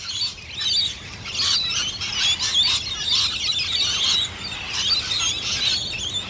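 A flock of rainbow lorikeets chattering and screeching, with many short high-pitched calls overlapping.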